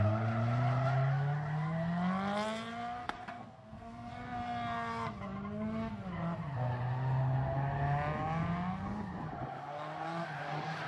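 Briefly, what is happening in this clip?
Nissan Silvia S13 drifting: the engine revs climb and drop over and over as the throttle is worked, with the tyres squealing and skidding underneath.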